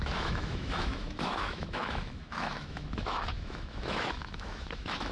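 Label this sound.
footsteps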